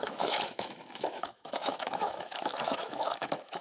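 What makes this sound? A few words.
card pack wrapper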